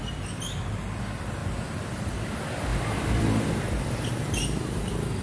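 Steady low rumble of road traffic, swelling a little past the middle.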